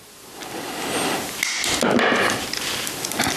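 Pliers snipping off the protruding tips of wood screws in a wooden table saw insert: a few sharp snaps amid handling noise, the loudest about one and a half seconds in.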